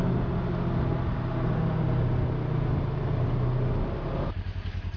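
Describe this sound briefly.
Side-by-side UTV engine running as the machine drives across lake ice.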